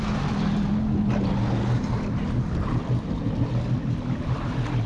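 Sea-Doo GTR 230 jet ski engine running steadily at low speed, with water noise and wind buffeting the microphone.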